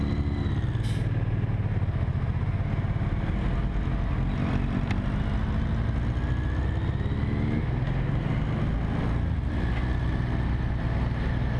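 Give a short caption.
Motorcycle engine pulling away and accelerating, its pitch rising and dropping back several times as it shifts up through the gears, over a steady low exhaust rumble.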